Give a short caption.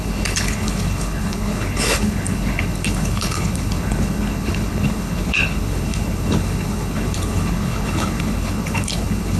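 A man eating rice and shoil fish curry with his fingers from a steel plate: fingers mixing and squishing the food, with chewing and wet mouth sounds.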